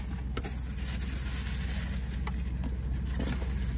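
Idling engine: a steady low rumble. Faint rustling of tissue paper and a few light clicks from a boot box being unpacked sit over it.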